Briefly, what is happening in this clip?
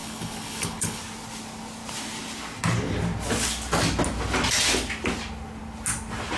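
Tweezers and small phone parts of a Xiaomi Redmi 6A clicking and tapping as they are handled and fitted back together, with a couple of longer stretches of rubbing and scraping.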